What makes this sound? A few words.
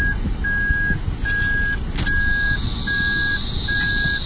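car warning beep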